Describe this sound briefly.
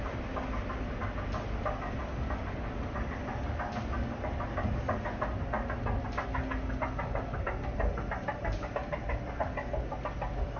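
Escalator running.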